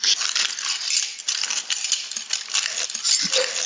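Glass crunching and clinking, a dense run of sharp clicks beginning about a quarter second in, as a glass dish is crunched up.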